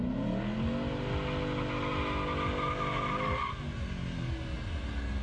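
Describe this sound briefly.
Ford Mustang doing a burnout: the engine holds high revs that sag slightly.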